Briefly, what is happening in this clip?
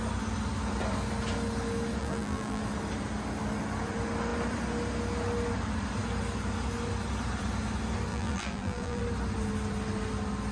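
An old Hitachi excavator's diesel engine and hydraulics running steadily under working load, heard from inside the cab, a steady hum whose pitch shifts a little as the boom and bucket move.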